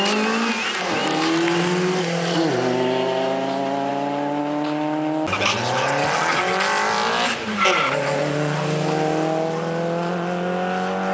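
Two cars launching from a drag-race start line and accelerating hard, engines climbing in pitch with short drops at each upshift. The sound breaks off abruptly about halfway, and a second pair of cars launches and accelerates the same way.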